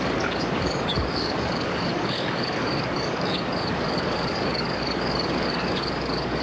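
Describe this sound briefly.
Steady rush of the Deschutes River's fast, choppy current and riffles.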